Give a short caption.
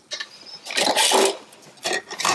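Plastic ruler and set square being put down and picked up on a cutting mat, with a sheet of greyboard shifted, making a few short clatters and scrapes.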